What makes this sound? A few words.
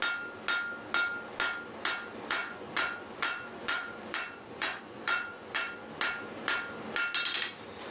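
hammer on anvil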